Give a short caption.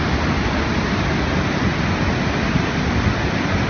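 Steady roar of Niagara's Horseshoe Falls, an even rush of falling water.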